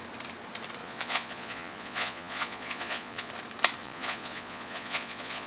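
Plastic 3x3x3 Rubik's cube being turned by hand, its layers clicking and rattling in quick irregular turns as an algorithm to solve the top face is run through, with one sharper click about three and a half seconds in.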